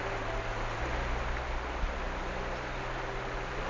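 Wind blowing across the microphone: a steady rushing hiss with low, uneven buffeting.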